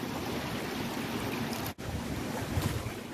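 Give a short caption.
A fast-flowing river rushing steadily, with gusts of wind buffeting the microphone now and then.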